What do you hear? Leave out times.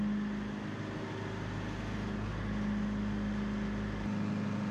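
Wood-Mizer LT70 Super Wide portable sawmill running steadily, its engine driving the band blade through yellow poplar boards being edged.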